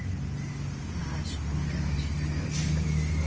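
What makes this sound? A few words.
engine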